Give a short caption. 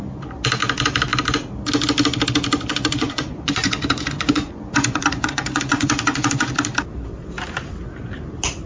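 Unmodded Royal Kludge RK837 mechanical keyboard with Huano red switches.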